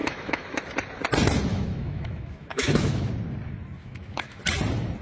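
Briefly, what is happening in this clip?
Gunfire.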